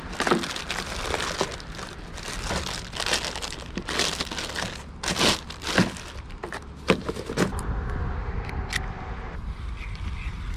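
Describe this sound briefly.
Cardboard reel box and plastic wrapping being handled and pulled open: crinkling, rustling and sharp little crackles and knocks.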